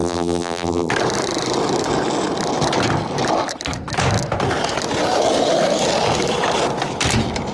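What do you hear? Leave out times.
Skateboard wheels rolling over concrete, broken by about half a dozen sharp clacks from the board.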